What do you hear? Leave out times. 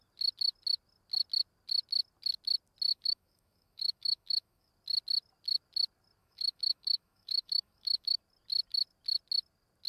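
European field crickets (Gryllus campestris) chirping.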